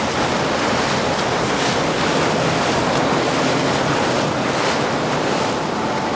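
Steady rushing of wind and water, with a faint low drone from a passing motorboat's engine underneath.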